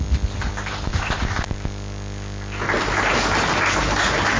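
A few scattered knocks and one sharp click, then audience applause breaking out about three seconds in and carrying on.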